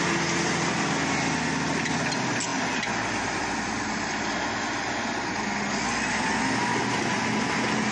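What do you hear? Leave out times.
Shantui crawler bulldozer's diesel engine running steadily under load as the dozer pushes soil.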